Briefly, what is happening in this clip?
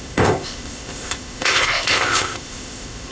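Craft tools and paper handled on a plastic cutting mat: about five sharp clacks as a glue bottle and scissors are put down and picked up.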